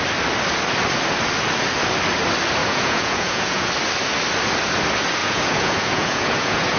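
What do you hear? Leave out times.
Compressed-air blow gun hissing steadily with a high whistle as it blows rust and dust off a rusty brake rotor.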